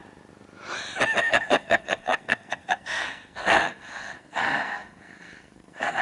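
A person laughing in quick short bursts, then several heavy gasping breaths.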